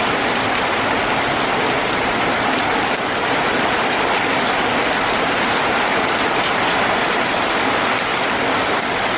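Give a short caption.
Heavy rain falling steadily on trees and a corrugated sheet-metal roof, with runoff splashing off the roof edge.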